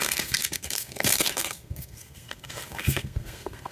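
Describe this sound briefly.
Foil wrapper of a Pokémon booster pack being torn open and crinkled by hand: a series of short, sharp rips.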